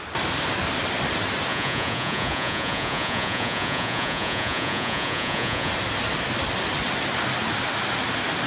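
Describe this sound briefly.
Rushing water from a waterfall and a stream cascading over rocks.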